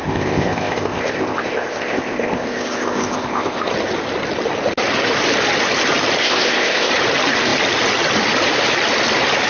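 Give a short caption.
Swollen floodwater of a river rushing past in a steady roar.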